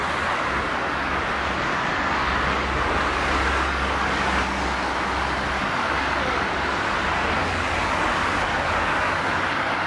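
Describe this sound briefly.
Steady road traffic: cars, vans and trucks passing on a busy multi-lane street, a continuous hiss of tyres with a low engine rumble.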